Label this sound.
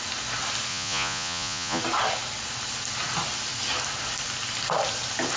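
frying pan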